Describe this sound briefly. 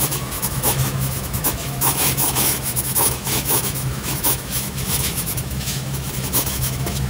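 Soft 6B graphite pencil scratching across sketchbook paper in quick, irregular sketching strokes. The strokes are faint.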